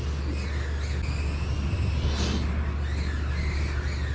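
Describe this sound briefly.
Kyosho Mini-Z radio-controlled cars' electric motors whining, the pitch sweeping up and down over and over as the cars accelerate and brake around the track.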